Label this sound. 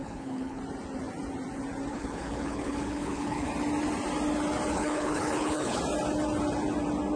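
truck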